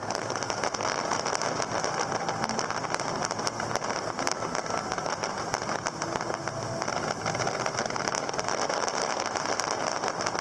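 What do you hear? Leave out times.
Fireworks display going off: a dense, continuous crackle and popping of bursting shells, with louder reports among them.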